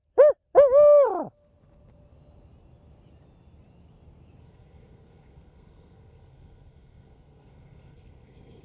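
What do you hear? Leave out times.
A man hooting like an owl by mouth into a cupped hand, as a locator call to make a turkey gobble.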